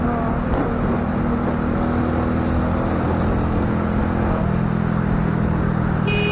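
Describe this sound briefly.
Motorcycle engine running steadily while riding in highway traffic, with heavy wind and road noise on the microphone.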